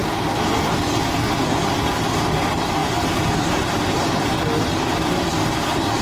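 Motorcycle being ridden: a steady, loud rumble of engine and road noise.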